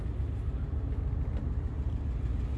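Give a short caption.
Volkswagen Bus engine idling steadily.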